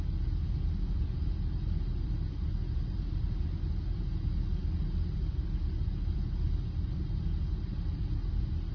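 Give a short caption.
Steady, unchanging low rumble of a car engine running, with most of the sound deep and bass-heavy.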